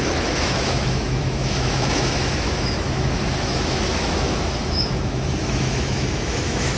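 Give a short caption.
Steady low engine hum from a moored workboat, with waves lapping and wind buffeting the microphone.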